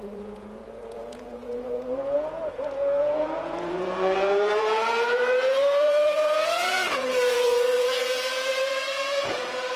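1995 Ferrari 412 T2 Formula 1 car's 3.0-litre V12 accelerating as it approaches, its high engine note climbing steadily and getting louder. The pitch dips briefly about two and a half seconds in, rises to a peak and drops sharply about six and a half seconds in, then climbs slowly again.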